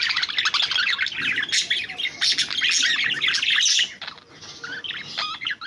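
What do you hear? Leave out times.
A group of budgerigars chattering and warbling: a dense run of fast chirps with short pauses.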